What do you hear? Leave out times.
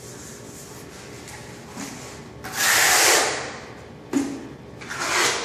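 Scraping and rubbing strokes on a travertine floor tile as it is set into thinset.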